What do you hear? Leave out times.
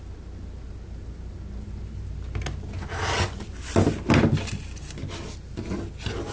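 Rotary cutter drawn along an acrylic ruler through several layers of stacked fabric on a cutting mat: a handful of short rasping cuts, mixed with sharp clicks and sliding of the ruler being shifted and set down, and hands brushing fabric scraps across the mat.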